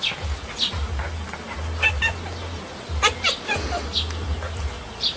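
A cat meowing faintly in short calls, several times over a few seconds.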